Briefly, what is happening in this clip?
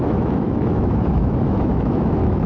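Steady road and wind noise of a car driving at speed, an even rush with no changes.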